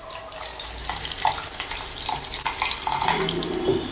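Water poured from a cup into a stainless steel mixer-grinder jar, splashing onto apple pieces and ice cubes as the jar fills.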